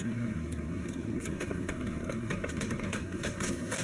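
Small irregular mouth clicks and smacks from eating a chocolate-covered strawberry close to the microphone, getting denser toward the end, over a low steady hum.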